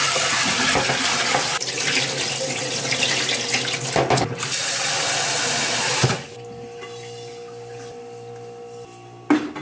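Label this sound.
tap water, knife chopping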